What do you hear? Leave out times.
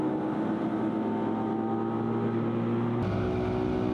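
Mercury outboard motor on a bass boat running at low speed.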